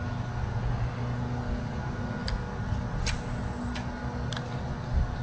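Wind rumbling on the microphone over a steady low drone, with four short sharp ticks spread across the middle.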